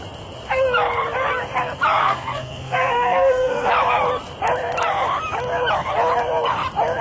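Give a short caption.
Beagles baying on a rabbit's trail: repeated pitched bays and barks from more than one hound, some calls sliding down in pitch, in bursts with short lulls between them.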